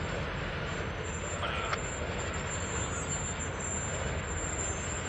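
Steady low rumble of Norfolk Southern diesel freight locomotives running as their train of covered hoppers moves slowly, with one sharp click about one and a half seconds in.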